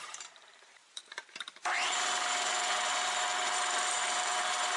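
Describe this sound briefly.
Metal lathe turning a large cast workpiece, the tool cutting with a steady hiss over a steady tone from the machine.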